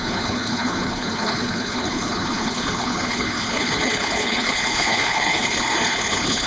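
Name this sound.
wood lathe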